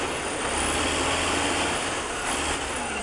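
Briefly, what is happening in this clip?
Heavy diesel earthmoving equipment working, its engines running loud and steady. A high whine sweeps up and down several times as the machines work.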